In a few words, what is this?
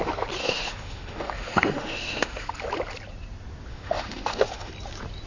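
water splash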